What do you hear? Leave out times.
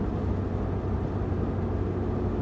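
Steady in-cab hum of a running 2014 Ford F-150 with its air conditioning on, air blowing out of the dash vent.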